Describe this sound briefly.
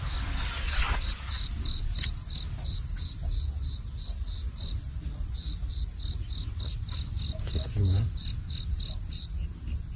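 Insect chorus.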